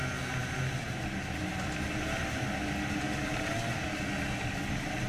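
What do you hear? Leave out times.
Snowmobile engine running steadily at speed across snow, its pitch shifting a few times.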